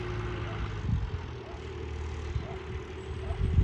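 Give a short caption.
Tractor diesel engine running steadily as it drives across the field.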